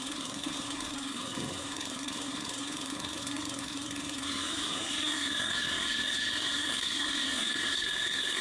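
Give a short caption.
Electric scroll saw running with a steady hum.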